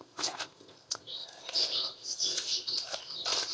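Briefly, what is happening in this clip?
Close-miked chewing of a mouthful of rice and fish curry, with many short wet clicks and smacks from the mouth.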